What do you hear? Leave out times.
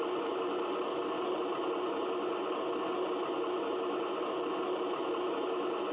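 Homemade RC tractor running.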